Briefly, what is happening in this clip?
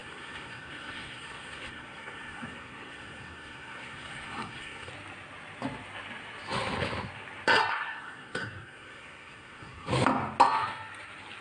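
A plastic bag of sticky jaggery being squeezed and worked by hand, the plastic crinkling steadily.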